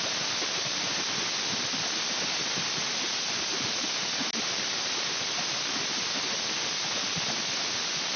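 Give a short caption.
Steady, unbroken hiss of steam escaping from a pressure cooker on a gas flame as it builds pressure, before its first whistle.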